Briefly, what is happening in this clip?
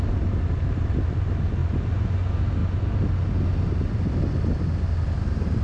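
Motorcycle engine running steadily while riding, with a higher whine that rises and falls a few times as the revs change, over steady wind and road noise.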